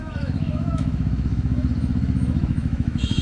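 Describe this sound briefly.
Street traffic.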